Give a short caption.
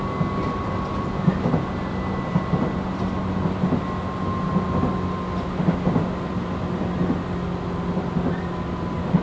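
Running sound heard inside a Tobu 8000 series motor car (MoHa 8270) between stations: steady rumble of the wheels on the rails with the traction motors' hum and whine. The whine's pitch sinks slowly, and a few scattered knocks come through.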